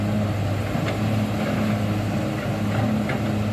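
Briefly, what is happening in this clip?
Kobelco SK200 hydraulic excavator's diesel engine running steadily under load while it digs and lifts mud.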